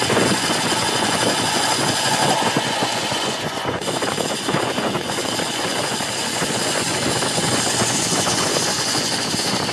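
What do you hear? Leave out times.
Bandsaw running and cutting through a thick wood block, a steady motor and blade noise with a cutting hiss.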